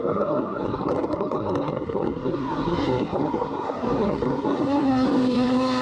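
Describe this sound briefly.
Sport motorcycle with an aftermarket exhaust accelerating hard toward and past, its engine note climbing and stepping down several times as it shifts up through the gears.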